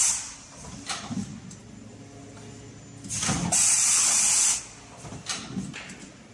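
Pneumatic cup-sealing machine cycling: its sealing heads clunk and knock as they move, and compressed air vents in a loud hiss lasting about a second, once at the start and again about four seconds later.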